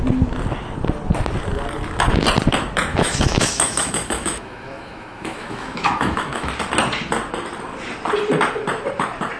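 Ping pong ball clicking and skittering across a hardwood floor as a cat bats and chases it: a quick, irregular run of sharp taps for about four seconds, then much quieter.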